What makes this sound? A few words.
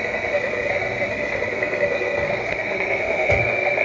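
toy chainsaw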